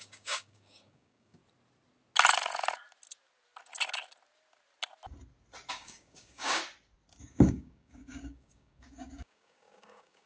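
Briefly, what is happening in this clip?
Scattered scrapes, taps and clicks of small metal and plastic parts handled at a bench vise as a ball bearing is pressed into a 3D-printed housing with a socket.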